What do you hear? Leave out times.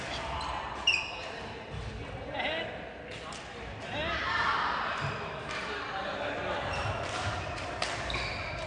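Badminton rackets striking shuttlecocks, many sharp cracks at irregular intervals from several courts at once, over the talk and calls of players in a large sports hall.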